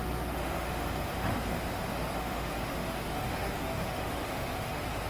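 Heavy diesel engine running steadily, a deep, even rumble.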